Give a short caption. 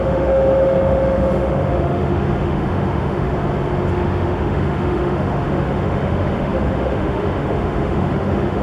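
Steady low drone of a large container ship's engines as it passes close by.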